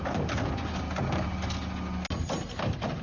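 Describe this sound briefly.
Garbage truck at work.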